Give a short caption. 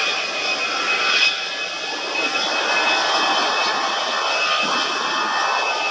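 Airbus A319 twin-jet's turbofan engines spooling up for take-off.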